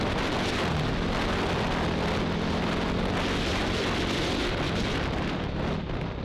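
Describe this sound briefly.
2006 Honda CRF450R's single-cylinder four-stroke engine through an FMF full exhaust system, running under way as the dirt bike is ridden.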